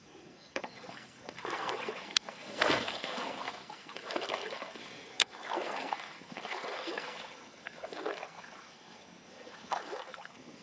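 Wading through shallow creek water: a run of sloshing swishes about once a second, with two sharp clicks a few seconds apart.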